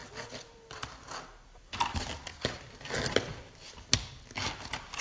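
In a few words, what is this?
cat claws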